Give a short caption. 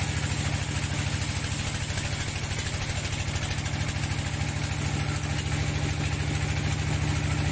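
Large band sawmill running steadily with a constant low hum, its vertical band blade ripping lengthwise through a wooden slab.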